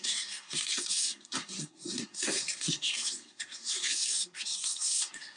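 Sheet of patterned cardstock-weight paper being folded along score lines and creased with a plastic bone folder: irregular rustling and scraping with a few short sharp taps as the folds are pressed flat.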